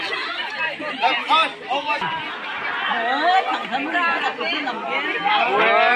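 Crowd chatter: many voices talking and calling out at once, overlapping, with a burst of louder voices near the end.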